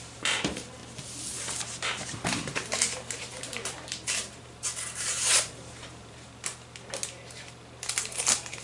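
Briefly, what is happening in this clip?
Paper stickers and sticker-album pages being handled: a run of short rustles, crinkles and scrapes.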